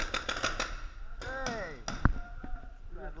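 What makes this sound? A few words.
paintball marker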